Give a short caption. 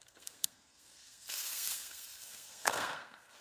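Two Cobra Mini firecrackers going off one after the other. A short hiss comes before each bang.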